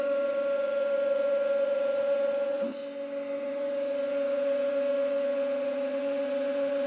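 150-ton hydraulic press running under load as its ram pushes down on a bicycle crank, giving a steady pitched whine. About two and a half seconds in it dips briefly and its higher overtones fall away, then the whine carries on.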